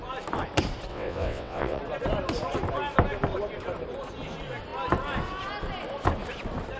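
Boxing ring sounds: scattered sharp thuds and knocks from boxers' footwork on the canvas and gloves, irregularly spaced, over voices calling out in the arena.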